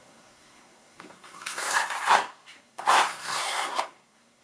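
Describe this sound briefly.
A steel drywall knife scrapes joint compound in a metal mud pan and spreads it across ceiling patches. A few light clicks and taps come first.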